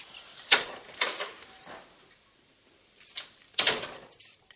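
A handful of irregular sharp knocks and clicks, with a quiet gap in the middle and the loudest knock near the end.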